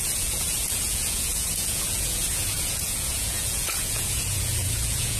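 Steady outdoor background hiss with a faint high-pitched band on top, and one sharp click about three and a half seconds in.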